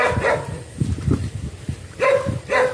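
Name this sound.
dog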